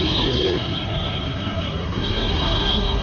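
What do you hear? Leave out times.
Road traffic from buses and motorbikes passing on a city street, a steady noise without speech.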